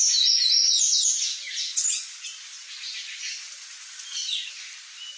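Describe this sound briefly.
Small birds chirping and singing in high, quick trills and twittering phrases.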